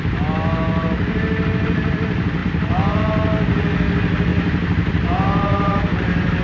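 Motorcycle engines idling steadily as a low, even rumble. A man's voice, intoning a blessing in four short phrases, is heard over it.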